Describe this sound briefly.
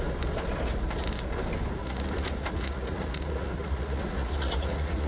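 Land Rover driving over a muddy, rutted track.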